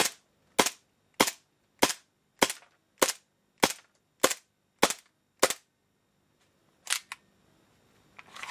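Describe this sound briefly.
KWA TT-33 gas blowback airsoft pistol firing shot after shot, each a sharp crack.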